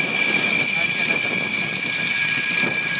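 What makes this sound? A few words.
aircraft engine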